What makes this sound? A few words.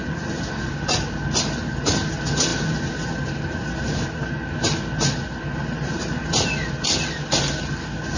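twigs and leaves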